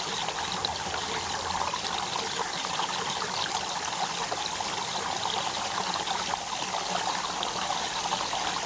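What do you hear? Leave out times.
Steady trickle of running water with a fine crackle, even in level.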